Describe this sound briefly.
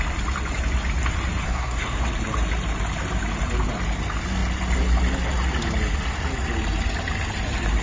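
Water from a stone waterfall spout trickling and splashing steadily into a garden pool.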